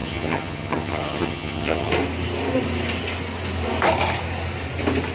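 Cleaver chopping fish on a chopping block: a handful of sharp, irregular knocks, the loudest about four seconds in.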